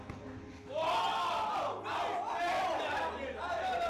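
Several men shouting and whooping together, loud, starting about a second in, as a point is won in a game of soccer tennis.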